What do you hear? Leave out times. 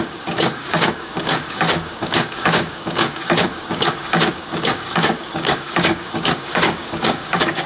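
Fischertechnik model grasshopper half-beam engine running on compressed air.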